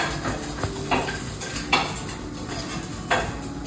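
Four light clinks and clicks of dishes and utensils being handled, spaced out over a quiet room.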